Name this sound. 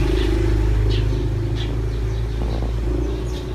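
rumble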